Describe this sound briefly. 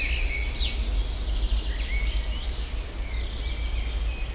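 Several songbirds singing at once in short, overlapping phrases, a dawn chorus, over a steady low hum.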